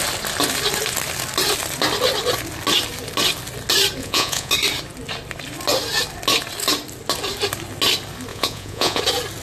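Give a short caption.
An egg frying in oil in a stainless steel wok, sizzling.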